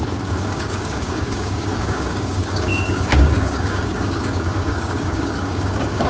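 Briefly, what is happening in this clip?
LG WT7300CW top-load washer on its test-mode drain step: the drain pump runs with a steady low hum as water is pumped out of the tub.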